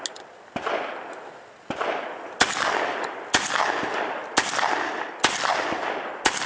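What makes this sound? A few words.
shotgun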